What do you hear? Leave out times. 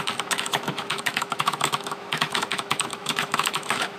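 Fast typing on a Razer BlackWidow 2013 mechanical keyboard.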